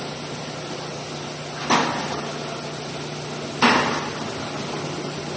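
Two sharp metallic clanks about two seconds apart, each with a short ringing tail, from steel pallet-rack parts being knocked or set into place during assembly. The second clank is the louder. A steady low hum runs underneath.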